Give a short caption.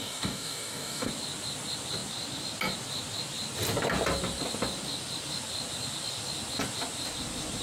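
Steady insect chirring, with short clusters of metal clinks and rattles several times as a steel bar is worked against a small stationary engine that is not running.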